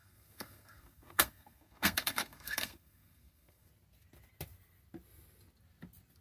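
Plastic sun cover being pried off a Simrad chartplotter display: a sharp snap, then a quick run of clicks and rattles, followed by a few scattered clicks of handling.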